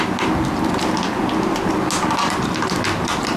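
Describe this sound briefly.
Kitten's claws scratching and catching on a sisal rope scratching post: quick, irregular scratchy clicks.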